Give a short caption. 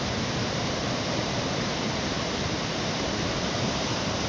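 Surf breaking on a sandy beach, a steady, unbroken rush of waves.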